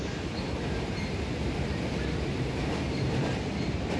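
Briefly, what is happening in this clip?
Old Toshiba-built Cairo Metro Line 1 train car running along the track, heard from inside the carriage.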